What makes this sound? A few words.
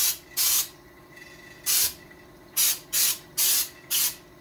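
spray bottle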